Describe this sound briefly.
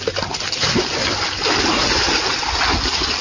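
Dogs splashing in shallow water, the water sloshing and spattering irregularly.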